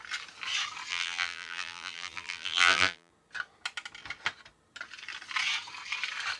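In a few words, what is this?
toy record player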